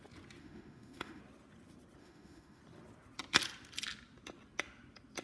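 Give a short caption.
Hand screwdriver turning out small screws from the plastic handle housing of a pressure-cooker lid.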